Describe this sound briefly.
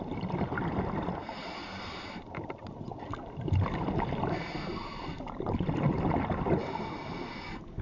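Scuba diver breathing through a regulator underwater.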